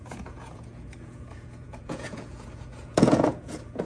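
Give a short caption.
Trading cards being handled and set down on a table: short rustles, clicks and light clatters.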